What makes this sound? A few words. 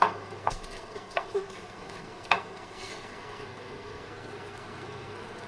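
spoon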